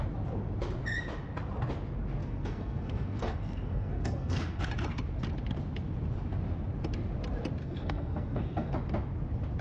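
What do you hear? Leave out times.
Hand tools on a car's rear wheel hub: scattered metallic clicks and ticks as a long-handled wrench tightens the hub bolts, over a steady low workshop rumble.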